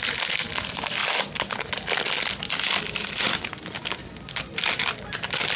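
A silvery plastic snack wrapper around a protein cookie being crinkled and torn open by hand. The crackling comes irregularly, loudest about a second in, twice between two and three seconds, and near five seconds.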